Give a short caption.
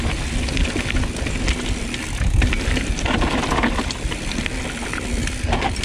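Mountain bike riding down a dirt downhill trail: tyres running over the dirt and the bike rattling over bumps, with many short knocks and a steady low rumble of wind on the microphone.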